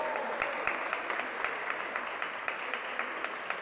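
Audience applauding: a dense, steady clatter of many hands, with single sharper claps standing out all through.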